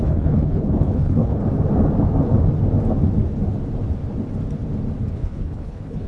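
Thunder rolling during a rainstorm: a deep rumble that swells to its loudest about one to three seconds in and then slowly dies away, with rain falling steadily.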